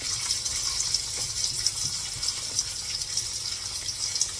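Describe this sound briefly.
An egg frying in butter in a non-stick pan, a faint steady sizzle with fine crackles.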